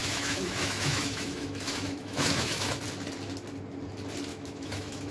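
A clear plastic bag crinkling and rustling as it is handled and folded, in two main rustling spells about a second long, over a steady low hum.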